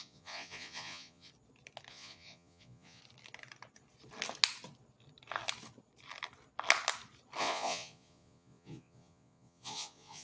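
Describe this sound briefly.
Baked cornstarch crunching and crumbling as it is squeezed out of a thin plastic water bottle, with the plastic crinkling.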